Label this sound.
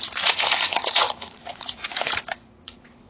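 card pack wrapper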